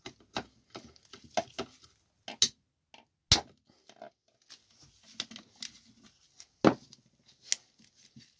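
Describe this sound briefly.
Engine parts and hand tools being handled: irregular clinks, knocks and scraping.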